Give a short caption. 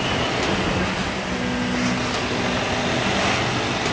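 Motorcycle cruising at steady road speed: wind rushing over the microphone, with the engine's low hum coming and going underneath.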